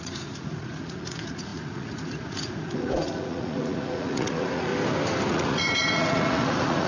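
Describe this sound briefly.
Billhook sickle slashing vines on a chain-link fence: sharp snaps and rustling leaves.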